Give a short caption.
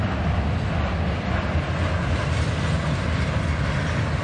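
Freight train rolling past with a continuous heavy rumble of cars on the rails.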